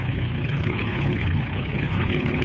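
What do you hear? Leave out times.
Single-cylinder ATV engines of a Yamaha Grizzly 350 and a Honda Rancher running under load in a tug-of-war pull.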